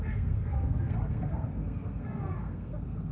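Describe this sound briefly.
Several people talking at once over a steady low vehicle rumble, none of it close enough to make out.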